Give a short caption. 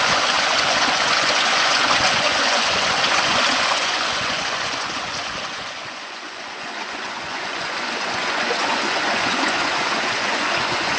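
A stream running.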